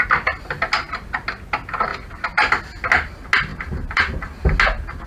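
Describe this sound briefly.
Hand screwdriver driving long screws into a Tacx Flux trainer's housing.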